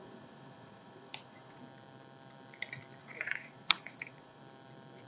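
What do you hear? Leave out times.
About a dozen sharp, irregularly spaced clicks, with faint rustling between them, as a bonsai's root ball is worked over and loose soil comes away from it.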